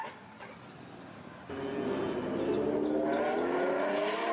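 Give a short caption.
Ford Mustang engines revving hard in about four surges, each rising and falling in pitch, with tyres squealing and skidding through burnouts and slides.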